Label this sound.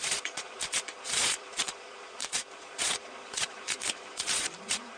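plastic packaging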